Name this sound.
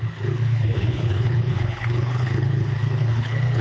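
motorcycle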